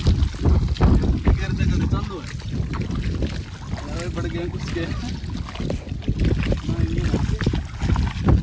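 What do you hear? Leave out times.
Heavy wind buffeting the microphone in a loud, uneven rumble, with voices talking indistinctly underneath.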